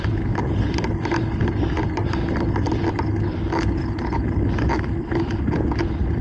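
Bicycle rolling on asphalt, recorded from the handlebars: a steady rumble from the tyres and road, with many small irregular clicks and rattles.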